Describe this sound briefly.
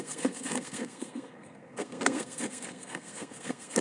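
Stiff-bristled push broom scrubbing a wet cloth against a flat panel: quick brushing strokes in bursts, with short pauses between them.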